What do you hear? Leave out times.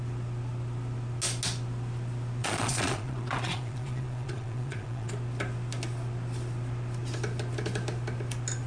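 Steel hand tools and small injector parts clinking and clattering on a metal workbench during injector assembly.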